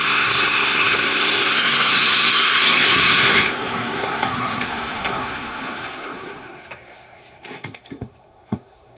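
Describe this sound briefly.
A wood lathe runs up with a steady high whine.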